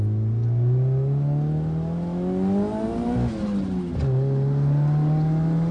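Turbocharged Honda D16 SOHC four-cylinder in a Civic ESi accelerating hard, heard from inside the cabin. The engine pitch climbs steadily, drops sharply at a gear change about three seconds in, then climbs again.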